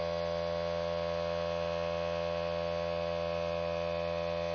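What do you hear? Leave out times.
A steady hum made of many even tones.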